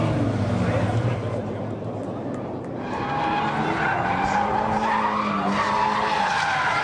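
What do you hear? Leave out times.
Drift cars' engines revving up and down hard while their tires squeal and skid through the slides.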